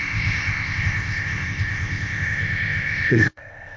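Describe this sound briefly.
Electric hair clippers buzzing steadily as they cut hair close to the scalp.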